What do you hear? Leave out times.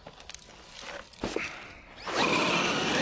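Traxxas Maxx V2 RC monster truck driven hard on loose gravel: its electric brushless motor whines under the hiss of the tyres spraying gravel, in two long runs.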